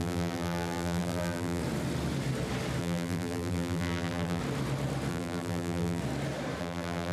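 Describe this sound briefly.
Supercharged hot-rod engine running at low speed with a steady, deep rumble as the car creeps across the floor, echoing in a large hall.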